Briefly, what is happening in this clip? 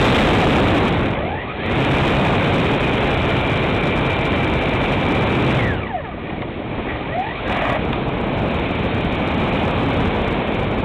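Loud rush of air over the microphone of a camera riding on a model glider in flight, swelling and fading with the glider's speed.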